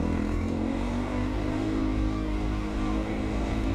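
2012 Yamaha WR450F dirt bike's single-cylinder four-stroke engine running under steady throttle. Its pitch rises a little in the first second and then holds steady.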